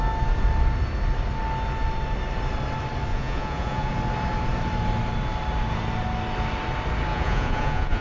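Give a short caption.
Jet aircraft noise: a loud, steady low rumble with a high whine.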